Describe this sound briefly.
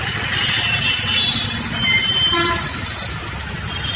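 Steady city traffic on a wet road: engines and tyre noise, with short vehicle horn toots several times.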